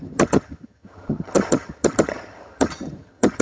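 Rapid shots from a .22 rimfire semi-automatic rifle, about eight cracks fired mostly in quick pairs.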